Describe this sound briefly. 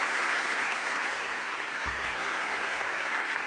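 A large seated audience applauding steadily.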